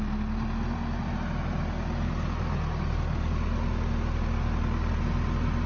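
A farm tractor's diesel engine running steadily as the tractor works soil.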